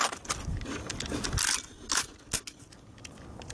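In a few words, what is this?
rifle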